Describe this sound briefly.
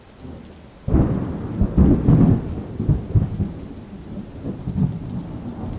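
Steady rain.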